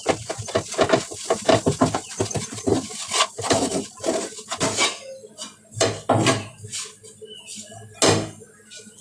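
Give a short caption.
Wooden spatula scraping and knocking against a frying pan in irregular strokes while gram flour is stirred and roasted in a little oil.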